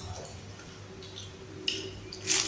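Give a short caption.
Lamtoro (petai cina) leaf sprigs being handled and their leaflets picked off the stems by hand: faint rustles and small clicks over a steady low hum.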